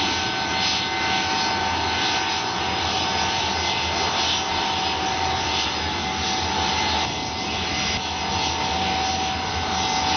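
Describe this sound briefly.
Y-20 military transport's four turbofan engines running on the ground.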